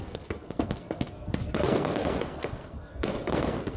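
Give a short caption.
Fireworks display: a dense, nearly unbroken stream of bangs and crackling from bursting shells, with only brief lulls.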